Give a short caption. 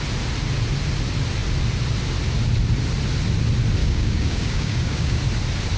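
Heavy thunderstorm: a steady downpour of rain with a low rumble of thunder underneath.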